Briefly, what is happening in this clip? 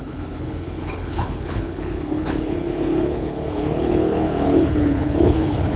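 Engine of a nearby motor vehicle running and growing gradually louder, as if approaching, with a few faint clicks.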